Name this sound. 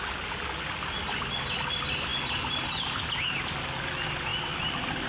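stream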